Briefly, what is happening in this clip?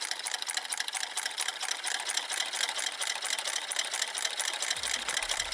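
Tin-can Stirling engine running, its wire crank and linkage making a fast, even mechanical clatter.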